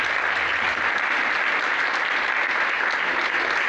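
Lecture-hall audience applauding steadily, the many hand claps blending into one dense wash.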